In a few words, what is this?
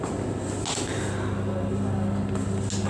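click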